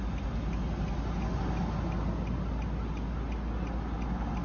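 Steady low rumble of a helicopter hovering some way off, with a light regular ticking about three times a second.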